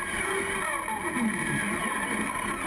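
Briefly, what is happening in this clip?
Traxxas Slash RC truck's motor whining as it drives, the pitch rising and falling with the throttle, over a steady rush of road noise.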